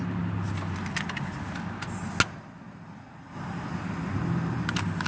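A tobacco pipe being lit with a lighter inside a car cabin: one sharp lighter click about two seconds in, with small clicks and handling rattles around it.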